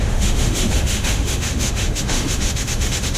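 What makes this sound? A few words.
shoe scrubbing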